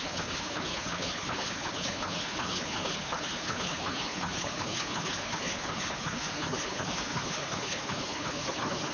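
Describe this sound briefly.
Mitsubishi Diamond 3000 four-unit sheetfed offset press running, a loud, steady mechanical clatter with a rapid, even ticking rhythm.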